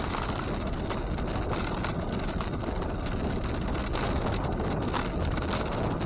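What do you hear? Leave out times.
Wind buffeting a moving microphone: a loud, steady rumble, with a few sharp clicks scattered through it.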